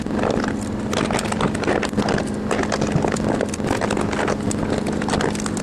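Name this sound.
masking tape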